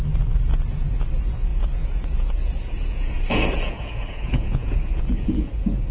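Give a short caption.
Steady low rumble of a moving car picked up by its dashcam.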